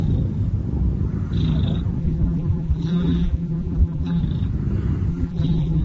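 Domestic cat purring softly, a low continuous rumble, while its head is rubbed by hand. Brief soft rustles of the fur being rubbed come about every second and a half.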